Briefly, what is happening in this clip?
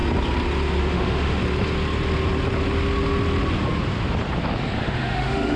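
Honda GX270 single-cylinder four-stroke engine of a Rimo EVO6 rental kart running close to the microphone under load, its pitch rising and falling with the throttle through the corners.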